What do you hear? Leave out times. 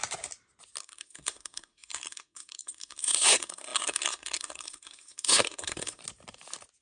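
A Disney Lorcana booster pack wrapper being torn open and crinkled.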